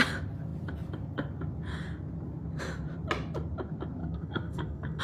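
A few soft taps and short breathy sounds over a low steady room hum, with a louder breathy noise near the end.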